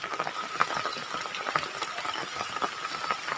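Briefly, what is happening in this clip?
Rain falling, a dense irregular patter of drops, over a steady high-pitched tone.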